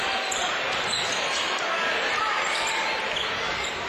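Gymnasium crowd murmur during a basketball game in play, with a basketball being dribbled on the hardwood floor.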